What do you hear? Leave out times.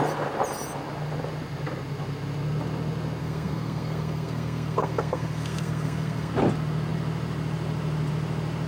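Jeep Wrangler's 4.0-litre straight-six engine running on a rough dirt track, with many sharp rattles and clicks from the body and loose gravel.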